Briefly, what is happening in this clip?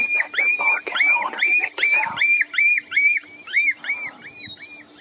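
A predator call playing a distressed-animal squeal.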